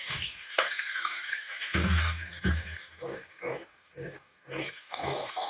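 Diced raw potatoes being stirred with a wooden spatula in a nonstick pot over a faint sizzle of oil: a dull knock a little over one and a half seconds in, then short scraping strokes about two a second.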